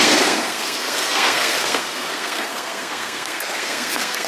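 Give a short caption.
Snowboard edges scraping and hissing across snow as riders carve turns past.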